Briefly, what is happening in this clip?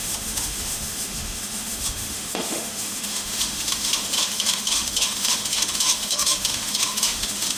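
Wire whisk beating a liquid dressing in a stainless steel mixing bowl.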